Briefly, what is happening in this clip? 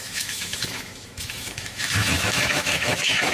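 Raw fish fillets being handled by hand on a plate and cutting board: rubbing and rustling in three louder bursts, with small knocks and clinks of the plate and board between them.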